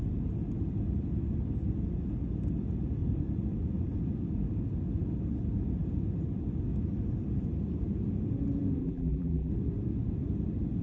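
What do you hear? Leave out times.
Airliner cabin noise during the descent to land: the engines and rushing air make a steady, even low rumble.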